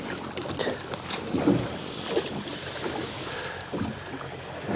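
Choppy water slapping against the hull of a small boat in irregular splashes.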